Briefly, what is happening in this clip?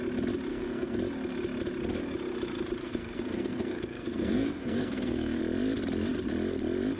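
KTM 300XC's single-cylinder two-stroke engine running under constant throttle changes as the dirt bike is ridden, its pitch rising and falling over and over.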